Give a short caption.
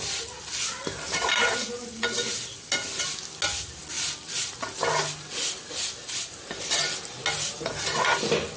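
Fine vermicelli (seviyan) being stir-fried in desi ghee: a spoon scraping and tapping against the pan in irregular clicks, a few knocks louder than the rest, over a faint sizzle.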